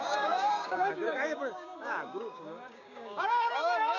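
A group of men calling out and chanting together, their voices overlapping; the voices ease off about two and a half seconds in, then rise loud again near the end.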